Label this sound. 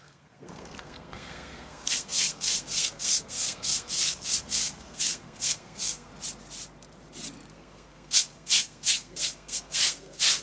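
mallet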